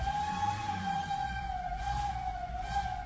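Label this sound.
car engine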